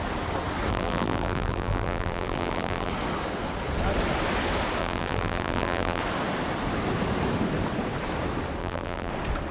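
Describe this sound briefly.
Sea waves surging and breaking over shoreline rocks, foaming water washing across them, a steady rush that swells louder a few times as bigger waves break.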